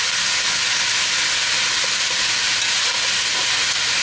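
Chicken pieces, celery, onions and carrots frying in olive oil in a stainless steel pot over high heat: a steady sizzling hiss, with a plastic spatula stirring and scraping now and then.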